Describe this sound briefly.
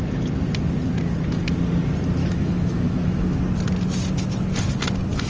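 Eating a wrapped sandwich.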